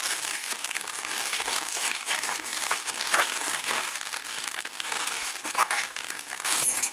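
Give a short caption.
Plastic bubble-wrap packaging crinkling and rustling as hands dig through it and unwrap a lock cylinder.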